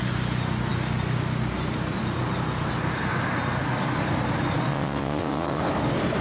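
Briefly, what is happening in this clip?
Night insects chirping: a high, evenly pulsing trill that stops and starts, over a low steady hum.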